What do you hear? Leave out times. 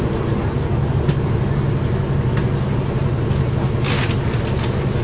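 Interior of a 2009 NABI 416.15 transit bus standing still with its engine idling, heard from a seat near the back.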